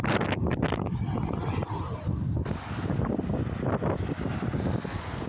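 Wind buffeting the microphone in a loud, low rumble, with gusts, over the sound of traffic passing on a busy road.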